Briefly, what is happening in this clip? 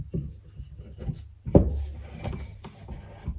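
Wood-on-wood knocking and rubbing as a turned ash stool leg is pushed and twisted into a glued socket in the seat.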